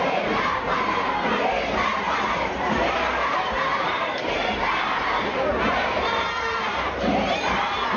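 A large crowd shouting and cheering, many voices at once in a continuous din.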